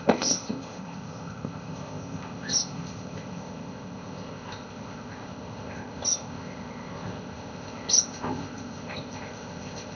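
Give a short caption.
A Trumpeter pigeon chick being handled.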